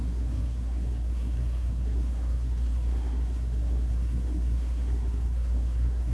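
A steady low hum of background noise, unchanging throughout, with no distinct events.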